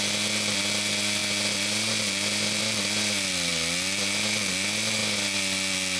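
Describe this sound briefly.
STIHL MS 260 two-stroke chainsaw running at full throttle while cutting through a log. Its engine note dips sharply and recovers several times as the chain works through the wood.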